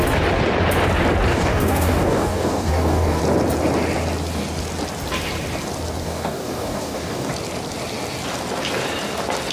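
Thunder: a loud clap right at the start that rolls on and fades over about five seconds, over steady rain that keeps falling after the rumble has died away.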